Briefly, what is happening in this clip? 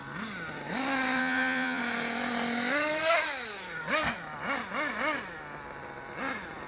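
Thunder Tiger MTA4 S50 RC monster truck's small nitro engine revving up and down in quick bursts of throttle.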